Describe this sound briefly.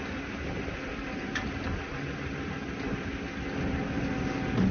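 Rollback tow truck's engine running steadily while its winch drags a car up the tilted bed.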